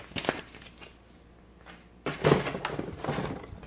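Cardboard packaging being handled: two light knocks, then, from a little past halfway, a louder stretch of cardboard scraping and rustling as an inner cardboard section is worked loose.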